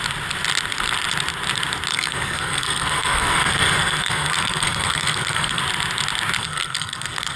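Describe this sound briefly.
Skis sliding and scraping over snow during a downhill run.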